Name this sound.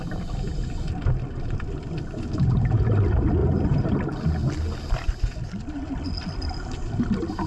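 scuba bubbles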